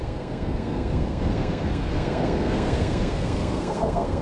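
Ocean surf breaking and washing against a rocky shoreline ledge, with wind buffeting the microphone in a steady low rumble.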